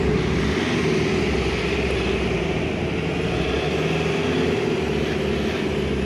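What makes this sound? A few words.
van engine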